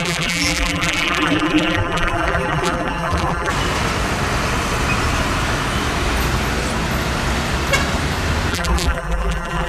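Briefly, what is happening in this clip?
Heavy diesel trucks driving past over a railway level crossing: a steady engine drone and tyre noise, with three sharp knocks as wheels cross the rails.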